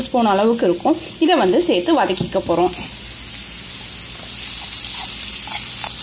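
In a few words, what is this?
frying food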